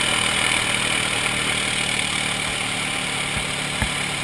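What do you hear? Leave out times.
Quad bike (ATV) engine running steadily as it tows a trailer along a gravel road, with tyre and gravel noise.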